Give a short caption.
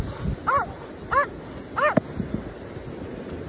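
A dog yipping.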